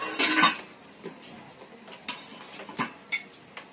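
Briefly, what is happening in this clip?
Knocks and clatter of kitchen utensils.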